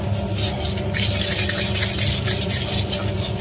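Gloved hands kneading and rolling minced veal into balls: soft, faint rubbing and squishing of thin plastic gloves against the meat, over a steady low hum.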